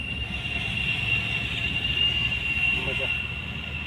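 A car being driven, heard from inside the cabin: a steady low rumble of engine and road. A steady high-pitched whine runs over it.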